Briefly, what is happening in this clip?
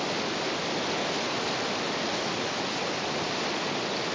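Whitewater rapids on a creek in high water, a steady rushing with no breaks or changes.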